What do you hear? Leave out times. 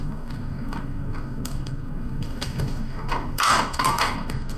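A cardboard box being opened and unpacked by hand: crinkling and rustling packaging, with scrapes, knocks and clicks as boxes and cards are handled.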